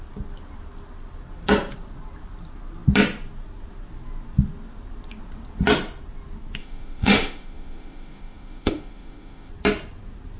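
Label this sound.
spoon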